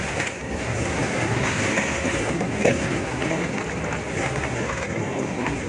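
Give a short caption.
Grape vine leaves and stems rustling as they are handled close by, over a steady background noise, with a few faint clicks.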